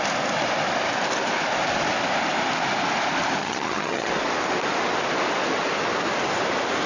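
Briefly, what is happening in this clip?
Steady rushing of river water over rapids, with a few faint clicks and small splashes.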